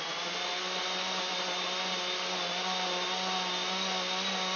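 Electric blender running at a steady speed, grinding black grapes into juice: a steady motor hum with a thin high whine above it.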